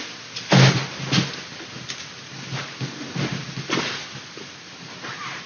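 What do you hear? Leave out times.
Mounted photo prints being handled on a table: a few soft knocks and rustles of mat board.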